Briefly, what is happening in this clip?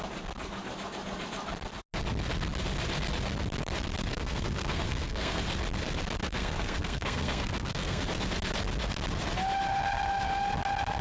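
A steam-hauled train running: steady wheel and track rumble from the BR Standard Class 2 locomotive 78022 and its carriages.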